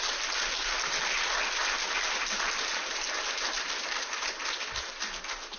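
Audience applauding: many hand claps blending into a dense patter that thins to a few last claps near the end.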